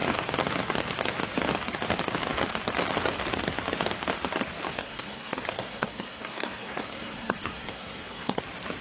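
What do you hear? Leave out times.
Steady rain pattering: a dense hiss packed with small drop ticks, starting suddenly and running on evenly.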